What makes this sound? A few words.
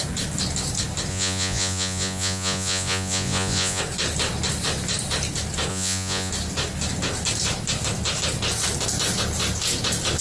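dog chewing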